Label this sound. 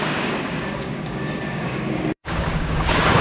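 wind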